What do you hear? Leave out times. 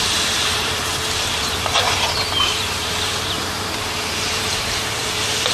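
A metal spatula clicking and scraping against a cast iron Dutch oven a few times as fried potatoes are lifted out, over a steady low hiss and a faint insect buzz.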